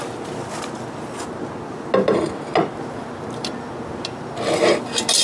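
Cast iron Dutch oven being handled and set down: two sharp knocks about one and a half seconds in, then a rasping scrape near the end, the loudest part.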